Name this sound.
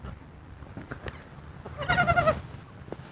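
goat kid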